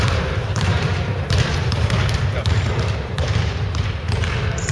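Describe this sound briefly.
Sounds of a basketball game on a wooden gym floor: a ball bouncing, shoes squeaking on the court and players' voices calling out, heard in a large gymnasium.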